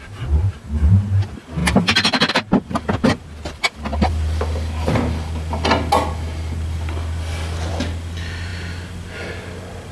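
Hand work on a steel leaf spring pack held in C-clamps, being restacked before its center bolt goes in: a quick rattling run of about eight metal clicks about one and a half seconds in, then a couple of sharp metal knocks. After that a steady low hum runs under a few fainter knocks and handling sounds.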